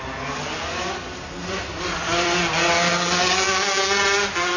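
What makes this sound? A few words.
go-kart engine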